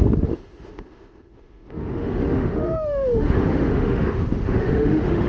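Heavy wind buffeting the camera microphone during a tandem skydive as the parachute deploys. The rushing drops away sharply for about a second and a half, then comes back. About three seconds in there is one short whooping shout that rises then falls.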